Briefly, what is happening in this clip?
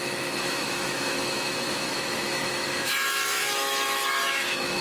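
SawStop table saw with a dado stack running steadily, cutting tenons in hardwood.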